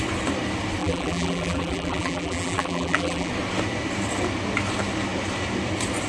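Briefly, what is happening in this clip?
Steady hum and rushing noise of a running motor.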